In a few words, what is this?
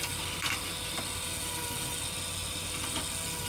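Lego machine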